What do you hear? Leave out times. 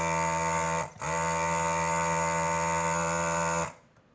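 HAKKO FR-301 desoldering gun's built-in vacuum pump buzzing as its trigger is pulled, sucking molten solder from a circuit board's pins.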